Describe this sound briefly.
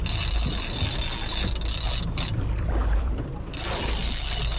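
Large spinning reel being cranked against a hooked fish, its gears whirring steadily, with two short pauses in the winding. A steady low rumble runs underneath.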